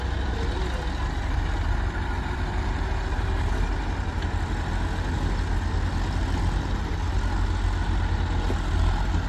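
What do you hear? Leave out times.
Heavy diesel machinery running steadily.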